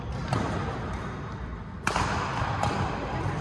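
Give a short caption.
Badminton rackets hitting a shuttlecock during play: a series of sharp, irregularly spaced knocks.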